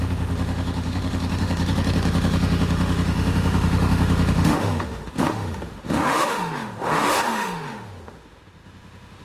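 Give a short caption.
Yamaha MT-10 SP's crossplane inline-four idling steadily through its Yoshimura Alpha exhaust.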